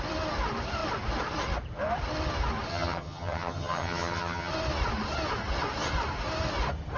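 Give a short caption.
Starter cranking the 1966 Plymouth Fury's 383 big-block V8 in several runs with short breaks between, the engine not yet catching. Short high squeaky sounds come and go over it.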